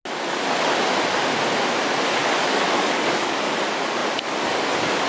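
River in flood rushing over rapids: a loud, steady roar of churning white water that cuts in suddenly just after the start.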